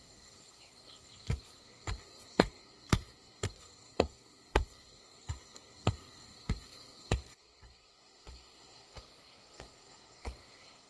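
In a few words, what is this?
hammering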